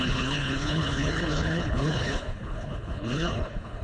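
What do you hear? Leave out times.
Yamaha motocross bike's engine revving up and dropping back again and again as it is ridden hard around a dirt track, heard close up from on board.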